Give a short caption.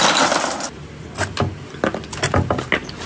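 Many glass marbles rolling and clattering down perforated pegboard ramps, a dense rattle of clicks, with billiard balls rolling among them.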